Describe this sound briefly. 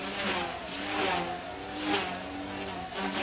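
Mini CP micro collective-pitch RC helicopter, converted to brushless main and tail motors, flying: a high electric motor whine over a rotor buzz, its pitch wavering up and down as it hovers and moves about.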